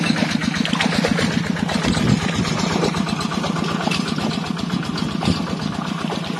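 Engine running steadily with a rapid, even pulse, the engine that drags a fishing net through the pond.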